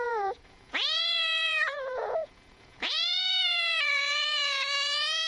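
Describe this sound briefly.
A cat meowing: three drawn-out meows.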